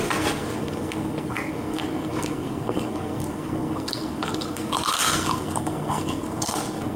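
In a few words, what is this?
tortilla chips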